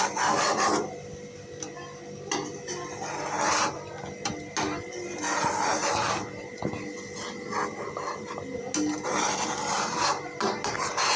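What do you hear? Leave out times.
A spoon scraping and stirring around the bottom and sides of a kadai of boiling milk, in irregular strokes with an occasional knock against the pan, keeping the milk from sticking as it thickens.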